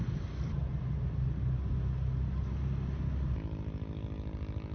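Motor scooter engines running, with the rushing noise of riding along a road. A little past halfway the sound changes abruptly to a steadier engine hum with a clear pitch.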